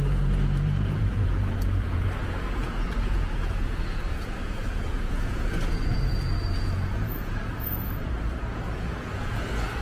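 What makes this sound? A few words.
traffic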